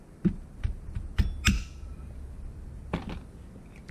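Handling noise from working on a chainsaw's plastic housing with hand tools: a scattered run of clicks and knocks, the loudest a sharp metallic click with a short ring about one and a half seconds in.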